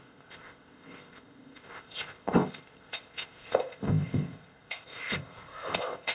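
A series of sharp knocks and clicks mixed with a few dull thuds, starting about two seconds in and coming irregularly until just before the end.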